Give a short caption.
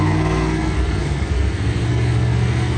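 2006 Mustang GT's Whipple-supercharged 4.6 L three-valve V8 making a dyno pull on a Dynojet chassis dyno.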